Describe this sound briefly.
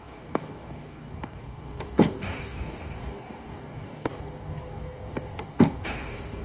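Battery-powered Tennis Tutor ProLite ball machine firing tennis balls at a steady feed rate.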